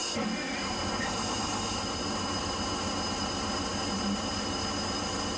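A Detroit Diesel 6-71 two-stroke diesel in a school bus is cranked, catches about half a second in and settles into a steady idle, running on only five of its six cylinders. A steady low-air-pressure warning buzzer sounds over the engine because the brake air tank has not yet built pressure.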